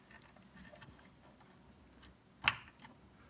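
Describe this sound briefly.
Light clicks and rustling of SATA data cables being handled and their plastic connectors pushed into a motherboard's SATA ports.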